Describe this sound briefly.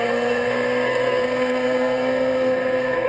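Sport motorcycle engine running hard at speed on a racetrack, heard from a camera mounted on the bike. Its pitch rises and falls with throttle and gear changes.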